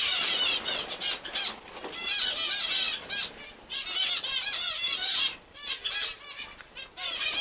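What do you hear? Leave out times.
A flock of small aviary finches chirping and twittering nonstop in many overlapping short high calls, with wings flapping as birds fly about the aviary.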